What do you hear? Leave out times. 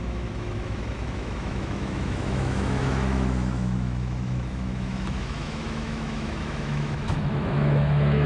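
Scania P380 dump truck's diesel engine running on the road.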